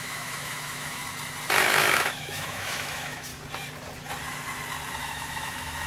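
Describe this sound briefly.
Lego Technic road roller model's electric motor and gears running with a steady whine as it drives.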